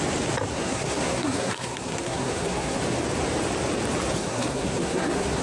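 Steady hiss of falling rain. A few sharp clicks come through it from a knife scraping and cutting at a goat's jaw bone.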